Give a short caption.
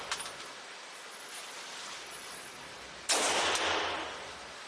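Three shots from a .357 SIG Sig Sauer P229 Legion pistol fitted with a custom compensator.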